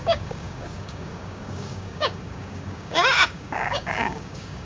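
Young umbrella cockatoos calling. Short calls sliding down in pitch come every couple of seconds, with the loudest, a wavering screech, about three seconds in, followed at once by harsher rasping calls.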